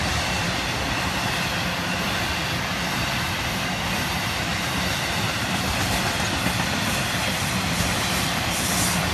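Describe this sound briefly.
Freight train cars rolling past: the steady rumble of a long intermodal train's wheels on the rails as double-stack container cars and trailer flatcars go by.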